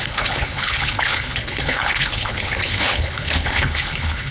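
Water sloshing and dribbling in a steel basin as hands knead and wash green-stained tripe, with many irregular wet squelches and small splashes.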